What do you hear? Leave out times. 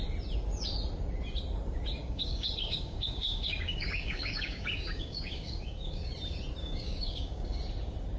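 Outdoor ambience of many small birds chirping and calling, busiest in two spells about a quarter and half way through, over a low steady rumble.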